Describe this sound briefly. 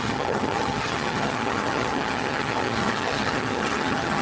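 Wind and rushing water aboard a sailing trimaran driving fast through rough seas.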